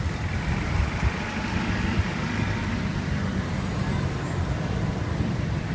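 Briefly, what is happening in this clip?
Steady, distant rumble of an Amtrak passenger train running away down the track.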